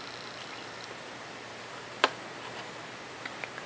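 A steel ruler being handled and repositioned against a foam-board wing: one sharp click a little past halfway, then a few faint ticks near the end, over quiet room tone.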